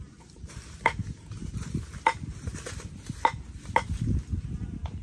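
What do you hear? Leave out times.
Meat cleaver chopping the claw tips off raw chicken feet on a thick round wooden chopping board.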